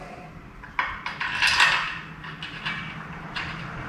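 Small metal clicks and clinks, irregular and about a second or less apart, of bolts being handled and started by hand into a throttle body on an aluminium intake manifold.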